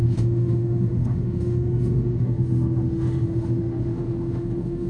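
Steady cabin drone inside a Boeing 787-9 moving on the ground: a constant mid-pitched hum over a low rumble from the idling engines and cabin air system.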